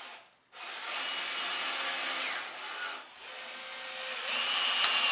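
Cordless drill-driver running a screw through a batten into a timber stud in three runs of its motor whine: a short blip, then two longer runs, the last growing louder toward the end. A single sharp click comes near the end.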